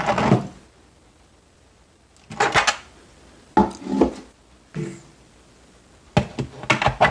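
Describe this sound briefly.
Hollow 3D-printed plastic animal busts being lifted off and slipped onto a printed wall bracket, clicking and knocking against the bracket and wall in about six short clattering bursts with pauses between them.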